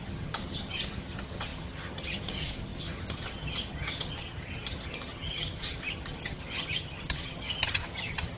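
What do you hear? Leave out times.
Scattered short bird chirps over a quiet garden background.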